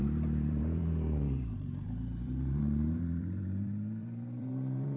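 Land Rover Discovery's swapped-in Mercedes OM606 3.0 straight-six diesel accelerating hard away under load. The engine pitch climbs, drops with a gear change about two seconds in, then climbs steadily again.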